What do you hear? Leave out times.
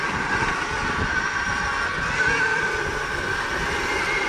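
Electric motor and drivetrain of a KTM Freeride E-XC dirt bike whining steadily under way, its pitch drifting a little up and down with speed. Underneath is the rumble and rattle of the bike running over a dirt trail.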